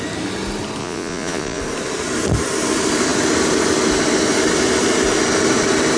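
Electric stand mixer running, its beater whisking butter, sugar and cinnamon with eggs for a biscuit dough. There is a single sharp tap about two seconds in, after which the mixer runs a little louder.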